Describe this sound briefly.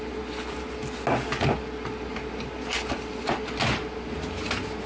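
Irregular sharp plastic clicks and knocks as a car instrument cluster's dial face and plastic housing are handled and pressed together, over a faint steady hum.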